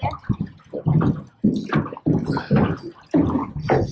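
Water sloshing and slapping against the hull of a small boat in short, irregular splashes.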